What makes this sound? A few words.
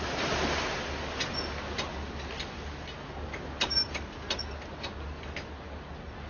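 waves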